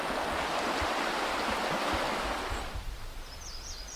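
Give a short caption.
Donner und Blitzen River rushing over riffles.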